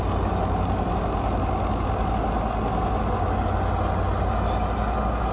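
Wheat threshing machine and its engine running steadily: a constant low drone with an even mid-pitched whine on top, as the machine separates grain from the cut wheat.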